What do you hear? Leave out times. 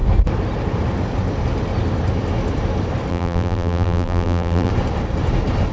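NSW 80 class diesel-electric locomotive 8049 idling while standing still, a steady low rumble.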